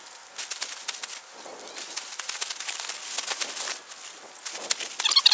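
Plastic bag smeared with wet spray paint crinkling and crackling as it is scrunched in the hand, in quick irregular crackles. Near the end the sound changes abruptly to a low, steady rumble.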